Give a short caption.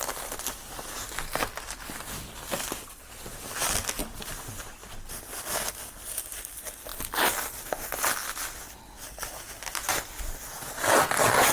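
Bubble wrap and plastic packing crinkling, rustling and tearing as a parcel is unwrapped by hand, in a run of short sharp bursts.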